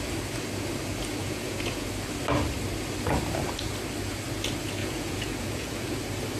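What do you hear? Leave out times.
A wooden spatula knocks and scrapes against an aluminium pan while turning cooked rice. Scattered single knocks come first.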